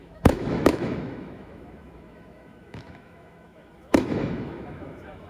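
Aerial firework shells bursting overhead: two sharp bangs close together about half a second in, a fainter one around the middle, and another loud bang about four seconds in, each followed by a rolling echo that dies away over a second or more.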